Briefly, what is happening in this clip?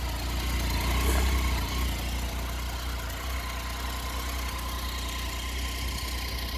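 Triumph Tiger 800 XR motorcycle's three-cylinder engine running with a steady low rumble.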